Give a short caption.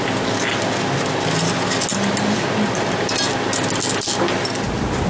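Light metallic clicks and clinks of a 10 mm wrench and a 5 mm Allen wrench working a bolt on an e-bike's rear frame as it is loosened. The clicks are scattered.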